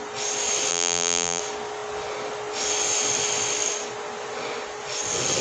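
A sleeping woman breathing heavily and snoring. There are three hissing breaths, each a little over a second long, about every two and a half seconds.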